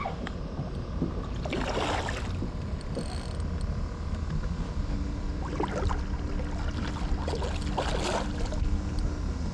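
A hooked fish splashing at the surface beside a small boat while it is reeled in, in two spells about six seconds apart, over steady wind rumble on the microphone.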